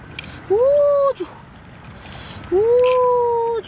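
A woman's voice giving two long, high "oooh" exclamations of amazement, each rising, held and then falling away, the second one longer.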